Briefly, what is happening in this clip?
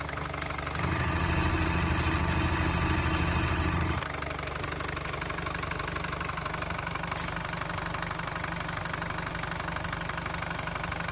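Nissan YD22DDT 2.2-litre four-cylinder turbodiesel idling steadily at an even pitch.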